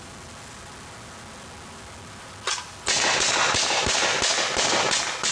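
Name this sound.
Gatling gun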